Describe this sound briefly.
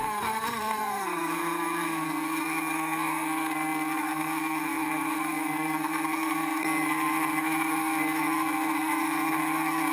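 The T copter's brushless outrunner motors and propellers whining in flight.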